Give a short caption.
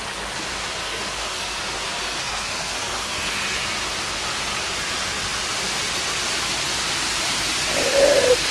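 Steady rushing, hiss-like noise that slowly grows louder.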